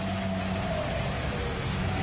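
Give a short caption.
City road traffic: motorcycle and car engines running past, with a steady low engine hum whose pitch shifts. The sound changes abruptly a few times.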